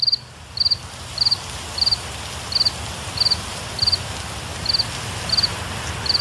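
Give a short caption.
Insects calling.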